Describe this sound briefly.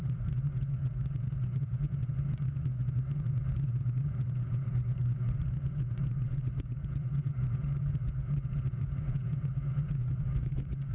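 Steady rush of wind and road rumble on a handlebar-mounted camera on a road bike moving at speed, a constant low noise with no breaks.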